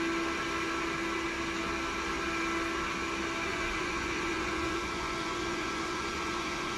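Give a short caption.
Server cooling fan running steadily: an even rush of air with a constant hum and a few fainter high whines over it.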